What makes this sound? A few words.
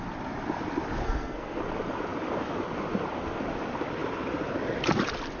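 water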